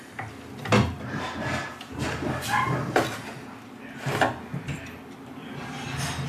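Light knocks and clicks from hands working small parts on a model airplane engine: the throttle arm and control-rod connector on the carburetor. Several separate knocks, the loudest about half a second in and again about four seconds in.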